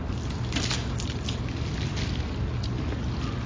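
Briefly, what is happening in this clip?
Water from a hose spraying onto a dog's soapy coat and splashing and dripping off a turf-covered table as the shampoo is rinsed off.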